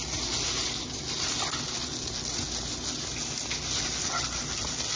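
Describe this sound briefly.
Plastic-gloved hands rustling and aluminium foil crinkling as a whole pompano is stuffed with chopped herbs and tomato, over a steady hiss.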